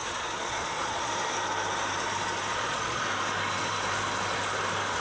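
AEG front-loading washing machine running mid-cycle: a steady low hum under an even rushing noise, growing slightly louder about a second in.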